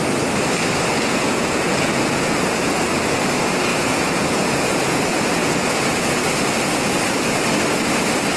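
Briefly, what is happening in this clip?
Steady, even rushing noise of a full-scale office workstation fire, fed by a heptane spray burner that is still running.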